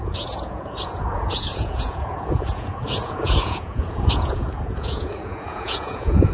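Black-throated sparrow fledgling begging for food: short, high-pitched chirps repeated about twice a second as the adult feeds it beak to beak.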